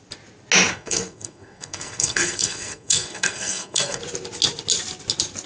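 Hands rubbing turmeric and salt into raw catla fish pieces in a steel bowl: irregular clinks and scrapes of metal against the bowl.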